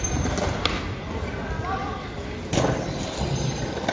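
Outdoor open-air ambience with faint distant voices over a steady low rumble, and a short knock about three seconds in.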